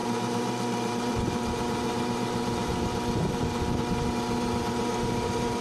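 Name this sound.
faceting machine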